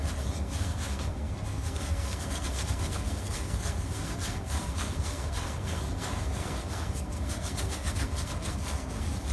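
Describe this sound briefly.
Wet paintbrush scrubbing chalk paint into upholstery fabric with rough, continuous back-and-forth strokes, over a steady low hum.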